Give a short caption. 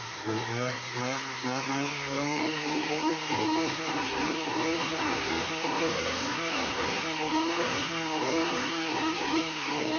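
Robin 302 brush cutter's 30 cc engine running at high revs with the throttle held open, its pitch wavering.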